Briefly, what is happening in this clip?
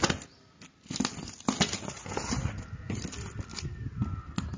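A cardboard box being cut and pulled open: a blade slicing through plastic packing tape, with the tape ripping and the cardboard flaps crinkling. The sound comes as a string of short, irregular rips and rustles.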